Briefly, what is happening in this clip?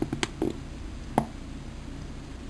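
Thin aluminium drink-can bottoms being handled and pressed together: a few faint clicks and crinkles of the thin metal.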